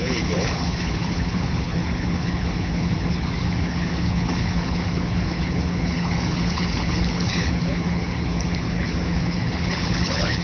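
Steady rushing outdoor noise with a low hum, and a few faint distant voices; the ducks' splashing does not stand out from it.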